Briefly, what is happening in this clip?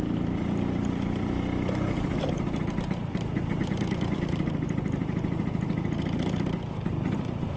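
Classic Vespa scooter's two-stroke engine running steadily as it rides slowly in traffic.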